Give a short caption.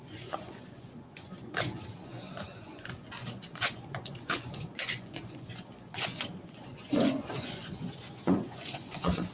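Bubble wrap and plastic wrapping crackling and rustling in irregular bursts as a teacup is unwrapped by hand.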